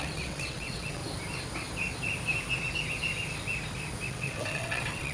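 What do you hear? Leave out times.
Outdoor ambience.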